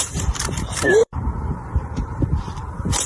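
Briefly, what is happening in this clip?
Driver striking a golf ball off the tee.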